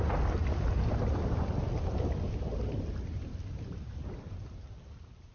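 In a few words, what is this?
thunderstorm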